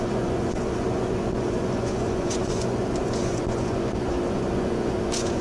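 Fingertip taps on a phone touchscreen, about five sharp clicks a second or so apart, over a steady background hum.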